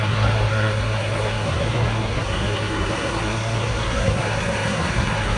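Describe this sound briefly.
Claas Arion 650's 6.8-litre six-cylinder diesel engine running steadily as the tractor moves across the field, a continuous low note.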